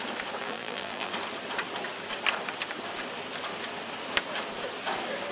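Hailstones pelting the ground in a hailstorm: a dense, steady patter of many small hits, with a few sharper, louder strikes scattered through.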